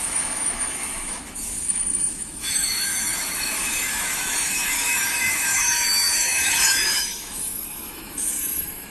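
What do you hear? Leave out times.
Container freight train's flatcars rolling past on the rails, wheels running on the track with a thin, high-pitched squeal that comes and goes. The sound swells and dips as the cars pass.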